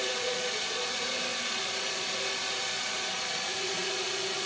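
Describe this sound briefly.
Vacuum cleaner running steadily with a strong constant hum, its hose nozzle being run through a long-haired German Shepherd's thick coat.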